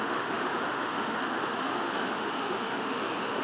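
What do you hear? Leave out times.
Rocky stream tumbling over boulders and small cascades.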